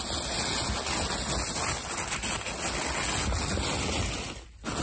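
Packaging rustling and crackling in the hands as an advent calendar compartment is opened and its contents unwrapped, with a brief break near the end.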